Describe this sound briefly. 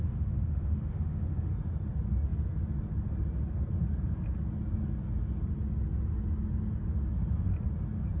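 Steady low rumble of tyre and engine noise inside the cabin of a car moving at highway speed.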